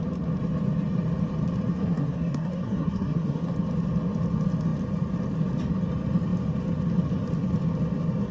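Propane burner of a Blackstone pizza oven burning steadily at high flame, an even low rush. Two faint ticks come through it, about a quarter and just over halfway in.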